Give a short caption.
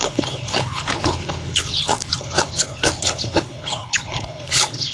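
Close-up chewing and crunching of grilled frog and salad eaten by hand, dense irregular crunches throughout.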